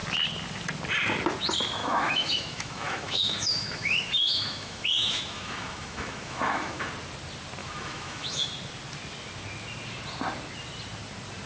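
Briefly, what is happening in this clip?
Birds chirping.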